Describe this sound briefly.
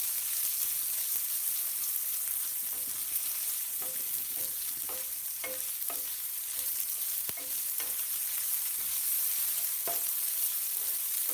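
Sliced onions with ginger-garlic paste sizzling in hot sesame oil in a kadai, with a steady hiss. The spatula scrapes and taps against the pan in clusters as they are stirred, each tap ringing briefly.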